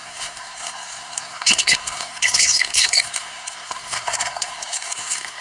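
Dry wooden branches and roots being handled and set into an empty glass aquarium, with scraping, clicking and rustling as wood rubs against glass, sand and other branches. The sounds come in scattered clusters, busiest about one and a half and two and a half seconds in.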